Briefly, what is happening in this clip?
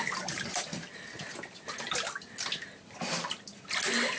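A Chesapeake Bay retriever splashing in a filled bathtub as it tries to fish a bone off the bottom, with irregular splashes, sloshes and drips.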